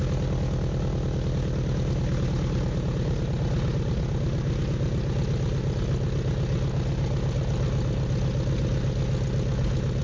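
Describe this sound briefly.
Jacobs R-755-B2 seven-cylinder radial engine of a 1959 Cessna 195B, with its propeller turning, running steadily at an unchanging speed. It is loud, with a deep, even beat.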